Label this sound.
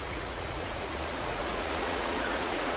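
stream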